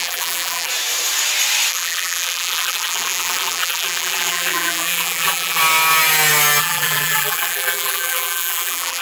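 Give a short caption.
Four-inch angle grinder with a cutoff wheel cutting through the metal of a car door: a loud, sustained whine whose pitch wanders up and down as the disc bites into the cut.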